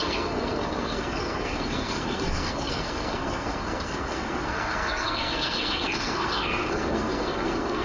Balkon, Mittergasse, Aich, Österreich - Balkonaufnahme morgens
Ortsrandlage, Vögel, Wasser, Straße: B320, Solar-Wühltiervertreiber, H1n Zoom Handy Recorder, XY